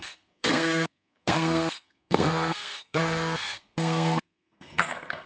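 Power drill running in about five short bursts, each about half a second to a second long and cutting off abruptly, backing screws out of a plywood benchtop. A few faint light clicks follow near the end.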